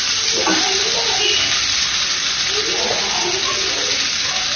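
Diced potatoes and tomatoes frying in oil in a steel kadhai, a steady sizzling hiss.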